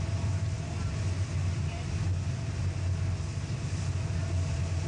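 Steady low drone of a ship's engine under way, with a faint steady hum above it and a hiss of wind and water.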